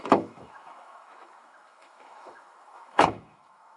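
Car door of a Ford Fiesta ST: the handle and latch click twice as it is opened, then about three seconds in it shuts with a single thud.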